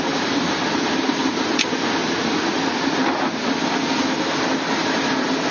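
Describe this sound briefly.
Liebherr L566 wheel loader's diesel engine running under load, heard from inside the cab, as it pushes snow with a plow blade.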